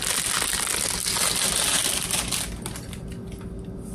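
Packaging crinkling and rustling as a small item is unwrapped by hand, dense for the first couple of seconds and then dying away.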